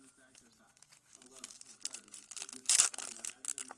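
Foil wrapper of a trading-card pack crinkling and tearing open. There is a run of small crackles and a loud rip about three seconds in.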